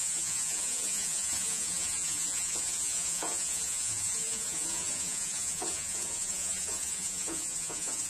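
Sprouted green gram dosa sizzling steadily on a hot dosa pan (tawa) just after being flipped onto its raw side, with a few faint crackles. The sizzle eases slightly toward the end.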